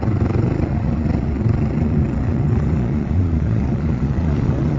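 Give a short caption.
ATV engine running under load on a mud trail.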